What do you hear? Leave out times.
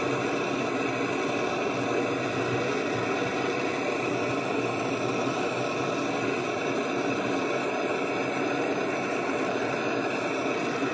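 Steady whirring hiss with a faint hum, like a small fan running, unchanging throughout.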